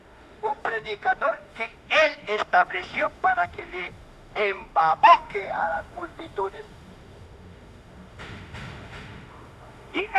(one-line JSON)
{"title": "por calle 65 y, C., Centro, Mérida, Yuc., Mexique - Merida - le prédicateur", "date": "2021-10-24 11:00:00", "description": "Merida - Mexique\nLe prédicateur", "latitude": "20.96", "longitude": "-89.62", "altitude": "13", "timezone": "America/Merida"}